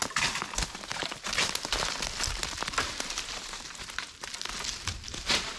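Footsteps crunching on dry oak leaves and stony ground: a dense run of crackles that thins out after the middle.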